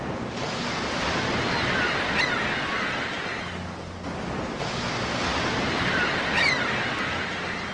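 Ocean surf: two waves wash in, each swelling and fading over about four seconds, with short bird calls in the middle of each swell.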